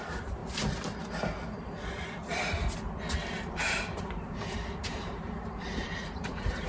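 A man breathing hard while he recovers between exercises, with a few sharp gasps and exhales.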